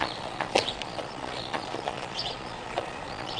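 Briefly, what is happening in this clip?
A few sharp clicks and knocks from an upholstered door card being pressed and fitted onto a car door, over a steady background with short bird chirps repeating throughout.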